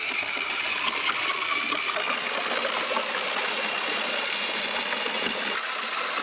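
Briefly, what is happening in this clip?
Ice cubes tipped from a steel plate into a large metal pot of milk, clattering and splashing.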